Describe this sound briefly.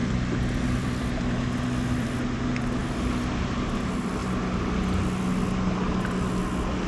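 A steady motor hum, with wind noise on the microphone underneath.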